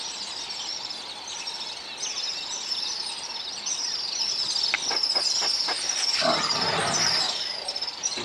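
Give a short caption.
Many small birds chirping steadily in a busy chorus.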